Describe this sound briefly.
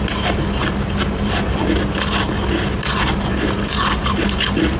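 Chunks of frost and shaved ice bitten, chewed and handled close to the microphone: irregular crisp crunches and scrapes, with a louder crunch now and then.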